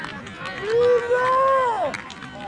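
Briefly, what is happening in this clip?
Voices shouting on the sideline of a football match.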